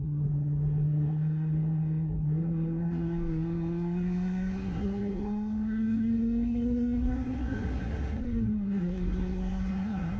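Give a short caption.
Honda Accord's H22A 2.2-litre four-cylinder engine running hard at high revs.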